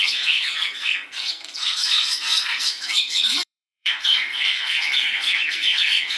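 Many birds chirping and squawking at once in a constant dense chatter. It cuts out completely for a moment about three and a half seconds in.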